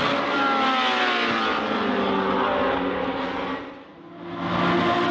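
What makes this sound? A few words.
race car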